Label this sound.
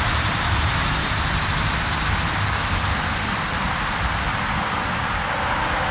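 ambient noise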